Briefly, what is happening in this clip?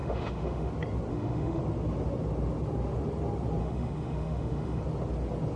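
Steady low rumble of room or traffic ambience.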